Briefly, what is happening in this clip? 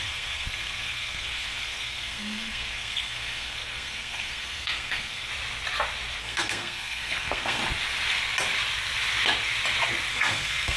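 Chicken pieces and onions sizzling steadily in hot oil in a metal pan.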